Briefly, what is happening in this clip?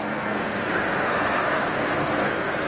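Steady diesel drone of parked semi trucks idling, a dense even rumble with faint steady engine tones and no changes in speed.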